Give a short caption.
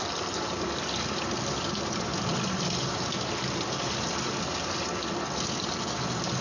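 LG TR14WK1 top-load washing machine filling: a steady stream of water pouring from the inlet into the drum.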